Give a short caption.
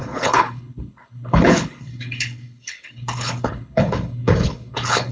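Cardboard trading-card hobby boxes being handled on a counter: irregular taps, knocks and thuds as they are set down, turned and opened.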